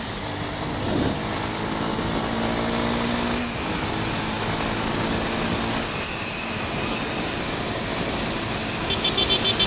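Honda CB Twister 250F single-cylinder engine running while riding in traffic, with wind rushing over the microphone. The engine note shifts a couple of times along the way. Near the end comes a rapid, high-pitched pulsing beep or trill.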